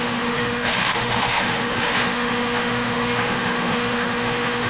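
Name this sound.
chocolate chips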